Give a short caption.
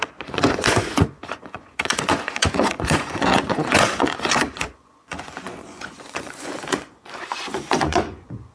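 Plastic toy packaging and small plastic toy pieces being handled: spells of crinkling and rustling mixed with light clicks and taps, broken by short pauses.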